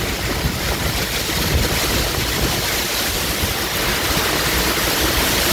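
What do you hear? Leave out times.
Hurricane wind and rain blowing steadily.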